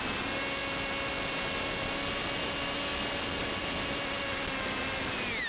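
Electric motor and pusher propeller of a ParkZone Stryker F-27Q flying wing whining steadily in flight under heavy wind rush on the onboard microphone. Near the end the whine drops sharply in pitch as the motor slows.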